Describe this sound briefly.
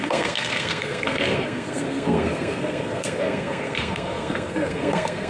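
Background chatter of voices around a baseball field.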